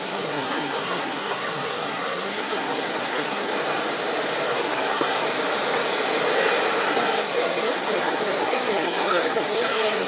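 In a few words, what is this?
jet engine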